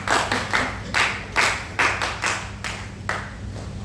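A small group of people clapping for a felicitation on stage: about a dozen distinct, uneven claps that thin out and stop about three and a half seconds in.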